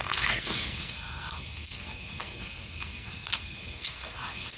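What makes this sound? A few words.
food wrapper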